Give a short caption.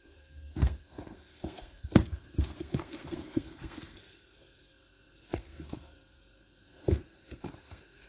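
Sneakers being handled and moved about on a rug: scattered dull knocks and thumps with bouts of rustling and scuffing.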